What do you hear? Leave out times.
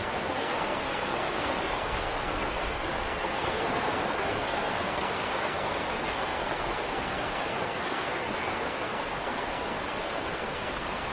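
Waterfall: a steady, unbroken rush of falling water that does not change.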